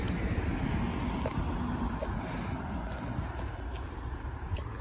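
Blue Bird school bus engine running as the bus drives away, its low sound fading steadily, over light road traffic.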